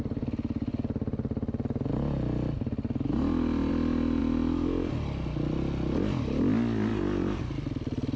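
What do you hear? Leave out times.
Dirt bike engine being ridden, its pitch rising and falling again and again as the throttle is opened and closed.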